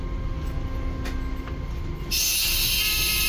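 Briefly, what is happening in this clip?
British Rail Class 139 Parry People Mover flywheel railcar running slowly into its terminus, with a steady low rumble from the cab.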